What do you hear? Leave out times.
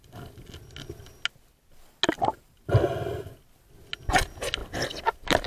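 Muffled underwater knocks, clicks and scrapes close to the microphone.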